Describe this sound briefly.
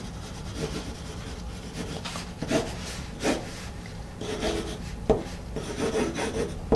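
Pencil writing in cursive on a sheet of paper: the graphite point scratching in irregular strokes.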